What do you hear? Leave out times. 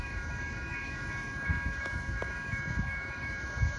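Railroad grade-crossing warning bells ringing steadily, several tones at once.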